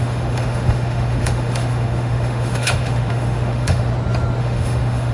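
A few scattered light clicks and taps from hands handling a sheet-metal fireplace blower assembly and its wiring, over a steady low hum.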